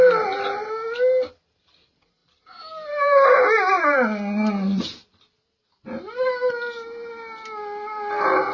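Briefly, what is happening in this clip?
A dog howling and crying in nine long, wavering wails with short breaks between them; the third wail slides steeply down in pitch.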